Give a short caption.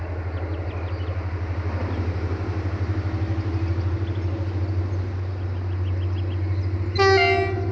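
Diesel locomotive horn.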